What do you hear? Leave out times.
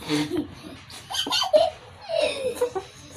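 Water poured from a cup splashing over a small child in a plastic basin, in several pours, with the child's voice and laughter in between.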